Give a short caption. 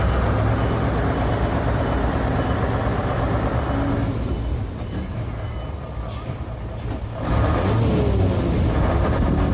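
Mitsubishi Fuso 8DC11 V8 diesel engine of a twelve-wheel self-loader truck running.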